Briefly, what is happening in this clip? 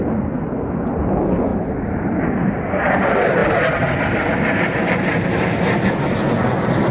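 Fighter jet flying overhead, its jet engine noise loud and continuous throughout.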